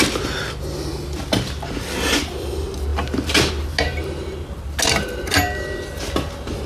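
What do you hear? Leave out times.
Hand-handling noises from fitting a metal ear clamp onto a rubber coolant hose: scattered small metallic clicks and clinks, a few louder ones ringing briefly, with some soft rustling between them.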